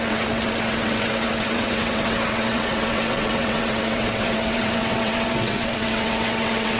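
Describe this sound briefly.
Hydraulic cardboard baler running.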